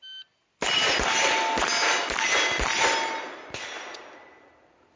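Shot timer beep, then a pistol-caliber carbine fired in a fast string of shots at steel plates, the plates ringing on hits. The last shot comes just under four seconds in and the ringing fades away.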